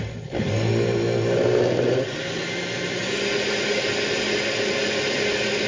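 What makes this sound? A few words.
blender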